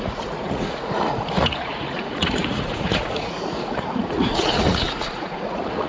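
Steady rush of river water with wind buffeting the microphone, broken by a few sharp knocks.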